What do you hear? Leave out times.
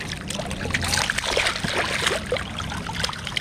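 Water splashing and dripping in quick, irregular small strokes as a large Nile tilapia is put into a mesh keep net standing in shallow water and the wet net is handled.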